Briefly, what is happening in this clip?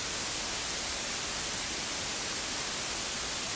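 Steady hiss of a recording's background noise, strongest in the high end.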